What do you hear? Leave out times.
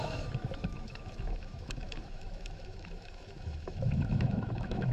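Underwater sound of a scuba diver's exhaled bubbles.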